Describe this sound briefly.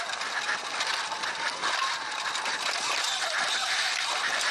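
Sur-Ron Light Bee electric dirt bike rolling down a rocky dirt trail: tyres crunching over gravel and stones, with the chain and bike rattling and clicking over the bumps, and a faint steady high whine underneath.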